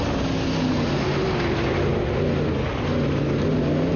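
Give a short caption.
IMCA Modified dirt-track race car's V8 engine at racing speed, heard from inside the cockpit. The engine pitch rises and falls repeatedly as the throttle opens on the straights and lifts for the corners.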